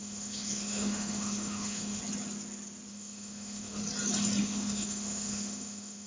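Floured pork chops sizzling in hot grease in a cast-iron skillet as they are laid in: a steady frying hiss that swells twice, over a steady low hum.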